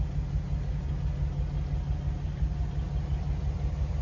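1957 Ford Thunderbird's 312 Y-block V8, on a single carburettor, idling steadily, heard from the rear of the car near the bumper exhaust outlets.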